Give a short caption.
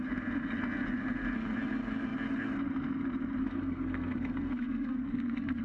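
Racing motorcycle engine running hard at steady high revs, heard from an onboard camera.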